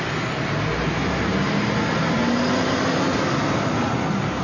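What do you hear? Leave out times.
Heavy truck engines running in a loud, continuous din.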